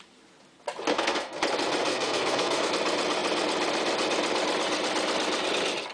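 Toyota Super Jeans J34 sewing machine stitching through four layers of tough vinyl. It starts about a second in with a few slow, separate stitches, runs steadily at speed, and stops near the end.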